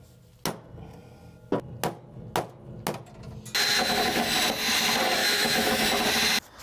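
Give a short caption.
A hammer bashing the MX-5's bodywork to make clearance for a passenger seat.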